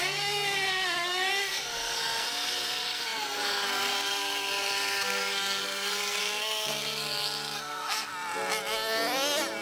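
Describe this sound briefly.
Traxxas T-Maxx 3.3 nitro RC monster truck's small two-stroke glow engine revving as the truck drives, a high buzzing note that repeatedly rises and falls in pitch with the throttle.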